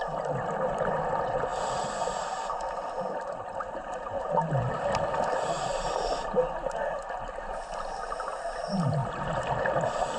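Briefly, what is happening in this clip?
Scuba diver's regulator breathing heard underwater.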